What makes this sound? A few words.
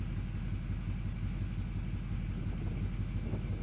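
diesel engine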